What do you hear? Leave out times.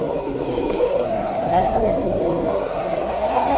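FPV quadcopter's brushless motors and propellers whining.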